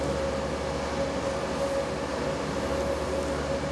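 CNC milling machine drilling holes in a muzzle brake blank with a solid carbide coolant-through drill spinning at about 4,360 RPM, coolant spraying. A steady whine over an even hiss and low hum.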